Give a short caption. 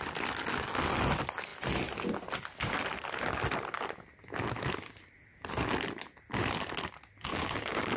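Plastic packaging crinkling and rustling as a white plastic mailer and a clear plastic bag are handled and pulled open by hand.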